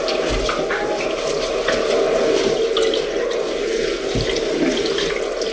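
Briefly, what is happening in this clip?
Kitchen tap running steadily into a sink while something is rinsed under it, with small clicks and clinks of items in the basin.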